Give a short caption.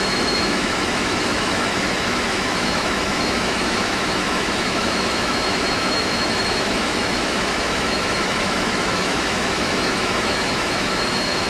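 Steady, even drone of air-conditioning plant machinery running, a dense noise with a thin high whine held over it.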